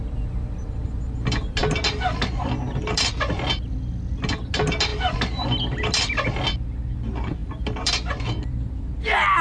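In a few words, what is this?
cow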